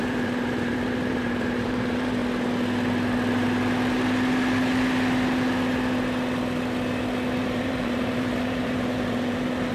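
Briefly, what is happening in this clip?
Billy Goat Z3000 (formerly Hurricane Z3) stand-on leaf blower running at full blow: a steady whine over a loud rush of air.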